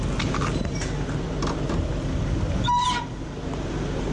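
Steady low rumble of a refrigerated box van running, with sharp clicks and knocks as its rear cargo door is unlatched and opened, and a short high squeal about three seconds in.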